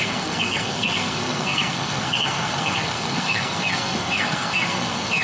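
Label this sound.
bird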